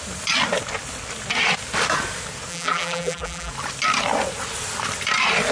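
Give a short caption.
Stir-frying in a large metal wok.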